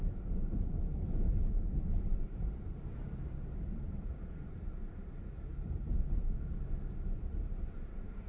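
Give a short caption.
Engine and road noise of a car being driven, heard from inside the cabin.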